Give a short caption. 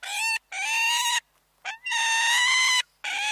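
Bald eagle calling.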